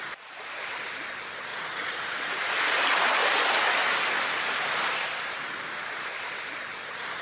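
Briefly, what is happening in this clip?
Small sea waves washing up on a sandy beach.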